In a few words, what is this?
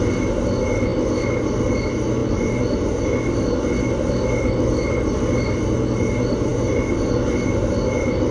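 machine hum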